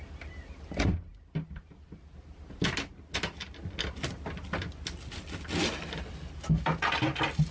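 Knocks and bumps from a foil-insulated engine-compartment access panel being handled and lifted out of its wooden frame on a sailboat. There are two sharp knocks early on and scattered lighter taps, then a quicker run of bumps and scrapes near the end as the panel comes free.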